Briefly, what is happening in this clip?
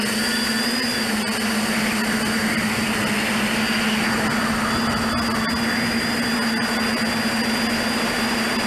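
RCExplorer V4 tricopter's brushless motors and propellers heard from on board, a steady buzzing drone over a rushing noise.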